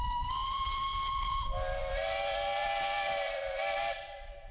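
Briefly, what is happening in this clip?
Steam locomotive whistle blowing.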